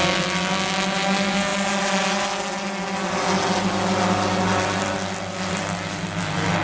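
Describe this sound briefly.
A pack of four-cylinder stock cars racing on an oval at full throttle, many engines revving together.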